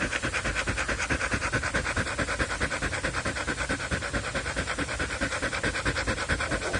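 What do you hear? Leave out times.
A dog panting rapidly and steadily.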